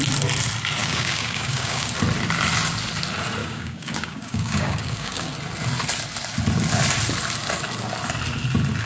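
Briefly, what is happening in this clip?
Manual meat grinder crushing a dry, crumbly food: continuous irregular crunching and crackling as the auger forces it through the cutting plate, over a low steady grinding noise.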